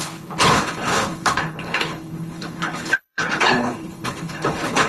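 Irregular clanks, knocks and rattles of a microwave's sheet-metal casing and internal parts being handled and worked loose during disassembly, with one loud knock about half a second in.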